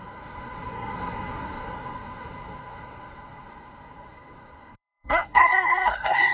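A soft wash of sea-surf noise swells and fades over about five seconds. After a brief gap a rooster crows loudly, a cock-a-doodle-doo in several short segments ending on a long held note that drops away.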